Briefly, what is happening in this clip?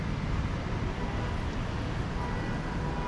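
City street traffic noise: a steady rumble of passing cars and engines.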